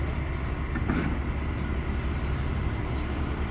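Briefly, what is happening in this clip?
Dirt-track race car's engine running steadily as the car is driven down the ramp out of an enclosed trailer.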